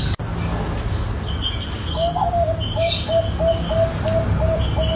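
Perkutut bangkok (zebra dove) cooing. From about two seconds in, it gives a long run of short, evenly spaced coos, about three a second. Small birds chirp higher above it.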